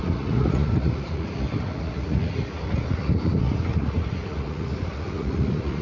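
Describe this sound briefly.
Diesel engine of a Liebherr crawler excavator running as it loads soil into a steel tipper truck bed, the engine surging under load as the hydraulics work, with a few sharp knocks and clatter of earth and stones landing.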